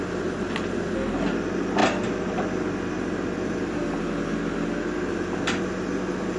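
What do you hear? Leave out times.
Case Extendahoe backhoe loader's diesel engine running steadily, its pitch shifting as the hydraulics take load.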